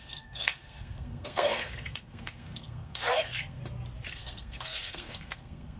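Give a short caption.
Metal spatula scraping and knocking against a metal pan as cacao seeds are stirred while dry-roasting over a wood fire, in irregular strokes.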